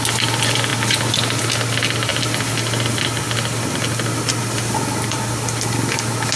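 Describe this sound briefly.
Newborn Ragdoll kittens suckling at their mother: many small wet clicks and smacks, irregular and close together, over a steady low hum.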